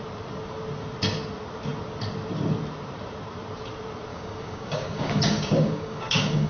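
Scattered clicks and knocks of hands handling a metal rocking-chair frame and its bolted joint: one sharp click about a second in, then a cluster of knocks and handling noise near the end.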